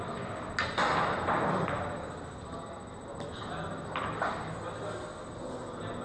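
Pool shot: the cue tip strikes the cue ball a little under a second in, followed at once by a louder clack of the cue ball hitting an object ball. Another click comes about a second later, and a few fainter ball clicks follow.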